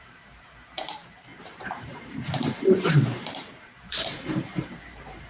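A handful of sharp computer mouse clicks, spaced irregularly, as menu options are clicked through.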